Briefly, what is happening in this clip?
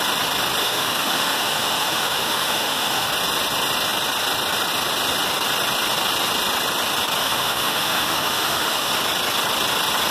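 Tesla-valve pulse jet engine running steadily and loudly, its combustion tube glowing red-hot.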